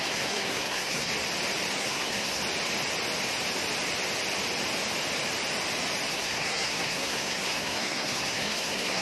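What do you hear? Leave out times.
Water pouring over a low weir in a broad cascade into the pool below: a steady, unbroken rush.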